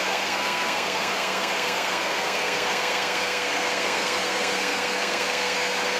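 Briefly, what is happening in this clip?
Skid-steer loader's engine running steadily at a constant pitch while the loader carries a tree in its grapple.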